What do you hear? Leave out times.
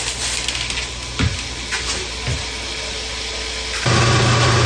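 Pork pieces sizzling and crackling faintly as they sear in a nonstick pot, over a faint steady hum.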